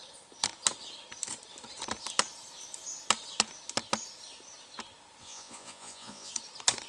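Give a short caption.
Irregular sharp clicks and taps, a dozen or so at uneven intervals, from equipment being handled on a workbench, with faint bird chirps behind.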